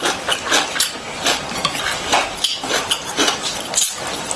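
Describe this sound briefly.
Close-up eating sounds: a mouth chewing and crunching food, with many quick, irregular crisp crunches.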